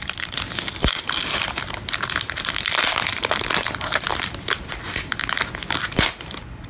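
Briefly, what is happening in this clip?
Light scattered clicks and taps of trading cards being handled.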